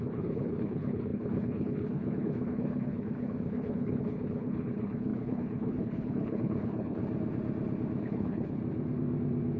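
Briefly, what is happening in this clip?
Freshly rebuilt Suzuki SV650's 90-degree V-twin engine running steadily on its first start-up after the rebuild.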